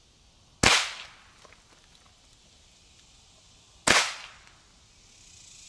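Two shots from a Marlin Model 60 .22 rimfire semi-automatic rifle, about three seconds apart. Each is a sharp crack with a brief ringing tail.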